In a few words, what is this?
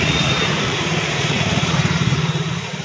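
motorcycle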